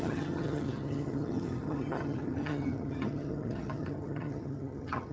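A few short knocks and clunks on a wooden canoe's hull as a man shifts his feet and takes up a paddle, the loudest about four and a half seconds in, over a steady low hum.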